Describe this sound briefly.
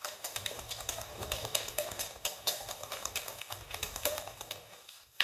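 Wire whisk beating crêpe batter in a glass bowl, working the flour into the eggs.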